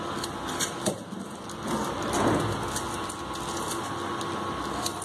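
Small kitchen knife peeling the dry, papery skin off red onions: faint crackles and small clicks from the skin and blade, over a steady low hum.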